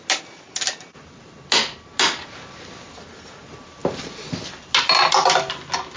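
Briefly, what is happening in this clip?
Click-type torque wrench clicking as bolts on the bottom end of a GM 153 four-cylinder engine block reach their set torque. The clicks come one at a time.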